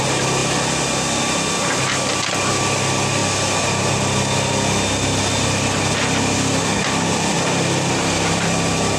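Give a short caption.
Steady hum of factory machinery.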